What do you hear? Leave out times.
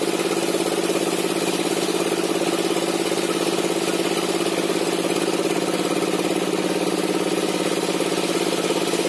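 Homemade table saw running steadily as mahogany boards are fed through its circular blade, the blade's cutting noise over the hum of the drive.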